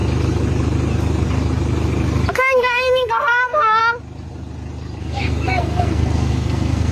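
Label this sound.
truck engine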